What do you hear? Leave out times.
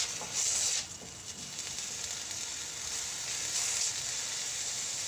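Chopped onion and green bell pepper sizzling in oil in a steel kadhai.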